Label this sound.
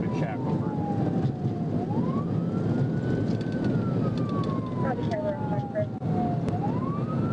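police siren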